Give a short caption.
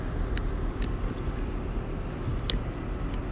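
R188 subway train with Bombardier MITRAC propulsion running: a steady low rumble of wheels and car noise.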